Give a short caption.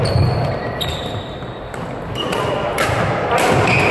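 Badminton doubles rally: rackets striking the shuttlecock several times, each a sharp crack, with court shoes squealing briefly on the sports-hall floor as players lunge and turn.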